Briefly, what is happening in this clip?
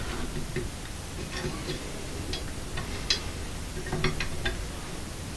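Irregular light metallic clicks and taps of steel spring wire being handled and set against a steel clamping jig.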